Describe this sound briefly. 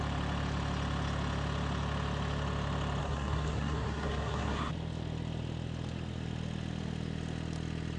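An engine running steadily at a constant speed.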